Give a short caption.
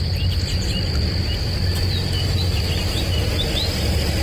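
Lakeside outdoor ambience: a low wind rumble on the microphone under a steady high, thin insect-like whine.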